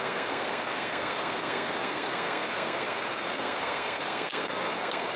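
Steady background hiss, with a few faint ticks of trading cards being handled near the end.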